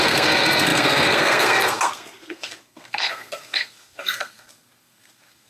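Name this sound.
sewing machine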